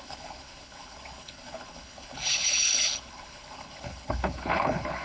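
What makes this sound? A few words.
fishing reel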